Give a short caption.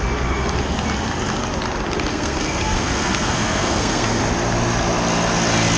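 Motor vehicles passing on the road: a steady rush of engine and tyre noise.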